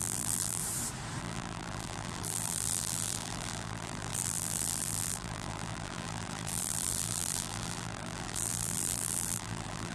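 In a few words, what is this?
spray gun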